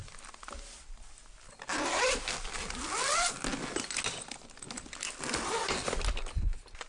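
Close handling noise: scraping and sharp clicks, with a few short rising squeaky tones about two and a half seconds in.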